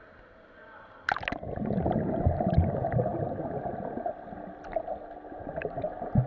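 Water splashing as the microphone plunges under the surface about a second in, followed by loud, muffled underwater churning and gurgling with scattered low thumps from children kicking in the pool.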